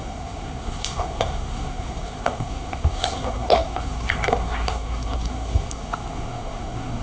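Silicone spatula stirring powder into thick cream cheese batter in a glass bowl: soft squelching with scattered light clicks of the spatula against the glass, the sharpest about three and a half seconds in.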